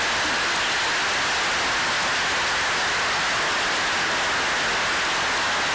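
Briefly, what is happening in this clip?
Audience applauding steadily.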